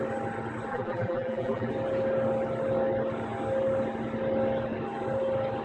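KUKA industrial robot arm moving, its electric drives giving a continuous mechanical hum with a few steady tones, the higher ones swelling and fading over and over as it moves.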